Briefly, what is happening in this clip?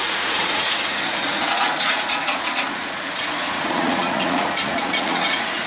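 SP 07 rosehip harvesting machine running as it picks, its picking and conveyor mechanism rattling steadily with crackling from branches and twigs passing through, over the engine that drives it.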